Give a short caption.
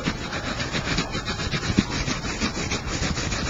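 Graphite pencil scratching and rubbing on paper as lines are drawn, faint, in many short strokes.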